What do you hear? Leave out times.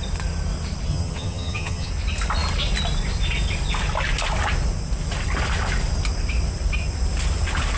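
Steady high-pitched insect drone with birds chirping now and then, over a low rumble, broken by a few brief rustles and clicks.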